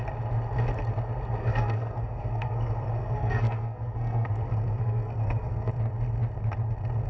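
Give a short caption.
Steady wind rumble and road vibration picked up by a handlebar-mounted GoPro Hero 4 while a bicycle rolls along a paved path.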